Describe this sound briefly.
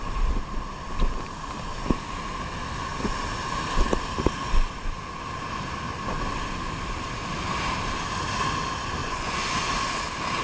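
Steady rushing noise of wind and sea on the microphone, with a steady hum underneath.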